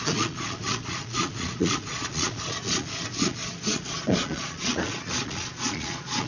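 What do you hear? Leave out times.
Hand saw cutting timber in quick, even back-and-forth strokes, with a few louder knocks along the way.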